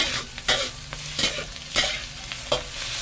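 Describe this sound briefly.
A metal spatula scrapes and clanks against a metal wok as cabbage, egg and tomato are stir-fried, over a steady sizzle.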